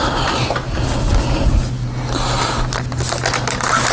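Crinkling, rustling handling noise, like paper or plastic sheets being handled or written on, ending in a quick run of small clicks.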